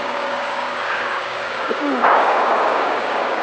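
Single-engine Cessna's piston engine and propeller running steadily, a drone with a few steady hum tones heard inside the cockpit. A short low falling sound comes about one and a half seconds in.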